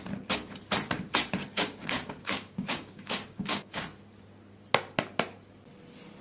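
Raw potato grated on a plastic julienne grater over a wooden board: a scraping stroke about two or three times a second, stopping about four seconds in, then three sharp knocks.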